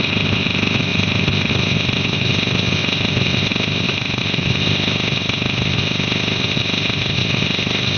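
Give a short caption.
Honda HRM215 lawn mower's single-cylinder four-stroke engine running steadily, an engine that had been seized and has just been freed and started.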